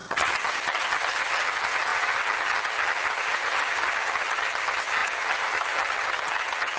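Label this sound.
applause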